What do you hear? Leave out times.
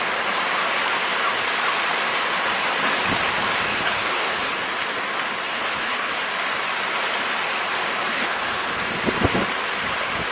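Sea surf washing over and around rocks at the shoreline: a steady rushing wash that swells and eases.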